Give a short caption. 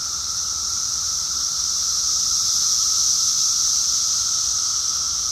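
Dense chorus of Brood X periodical cicadas.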